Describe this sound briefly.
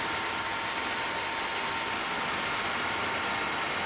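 Factory-floor machinery running as a steady din.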